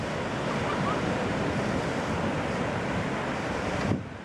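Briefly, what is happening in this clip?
Ocean surf breaking on a beach: a steady rush of waves with wind on the microphone.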